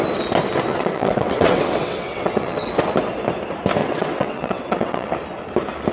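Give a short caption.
New Year fireworks going off in many overlapping bangs and crackles.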